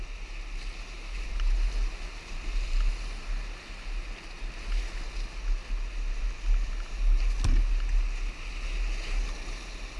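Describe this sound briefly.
Class III whitewater rushing and splashing around a kayak as it runs a rapid.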